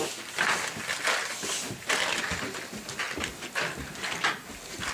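Footsteps going down carpeted stairs, a series of irregular soft thuds with some rustle.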